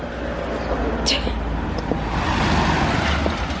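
A road vehicle passing close by: its noise builds to a peak about three seconds in and then falls away.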